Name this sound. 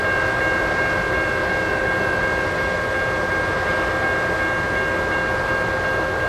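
crossing bell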